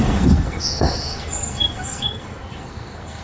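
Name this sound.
bird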